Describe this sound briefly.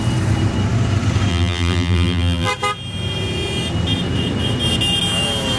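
Many motorcycles riding past in a slow column, their engines running together in a steady hum.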